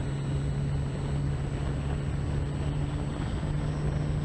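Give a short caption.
Brushless electric motor and propeller of a Parkzone S.E.5a model biplane heard from an onboard camera: a steady buzz at part throttle with air rushing over the microphone.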